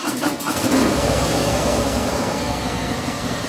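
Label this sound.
motorcycle engine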